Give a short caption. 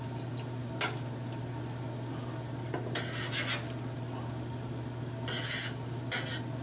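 Kitchen knife cutting a jalapeño by hand: light scattered clicks.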